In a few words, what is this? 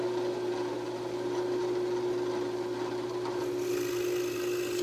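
drill press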